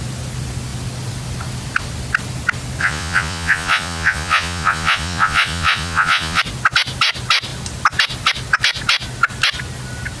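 Caged decoy red-legged partridge (reclamo) calling: a run of short, sharp calls that speeds up and grows louder, about three to four a second at its height, then stops near the end. A steady low hum sits underneath.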